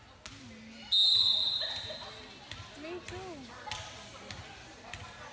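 A referee's whistle gives one short steady blast about a second in, the signal for the serve. A ball thuds on the gym floor a few times, and voices carry in the hall.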